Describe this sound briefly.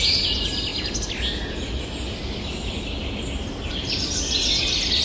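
Dense chorus of small songbirds, many overlapping quick chirps and trills, over a steady low background hum.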